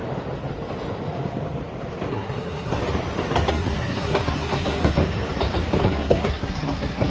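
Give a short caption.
Rapid Marine Liner electric train (JR West 223-5000 series cars with a JR Shikoku 5000 series cab car) passing close by, its wheels clattering over the rail joints.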